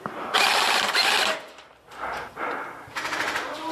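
Airsoft electric rifle firing on full auto: a rapid burst of about a second, then a shorter burst of about half a second near the end.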